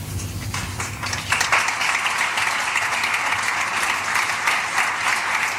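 Audience applause: a few scattered claps at first, swelling about one and a half seconds in into dense, steady clapping.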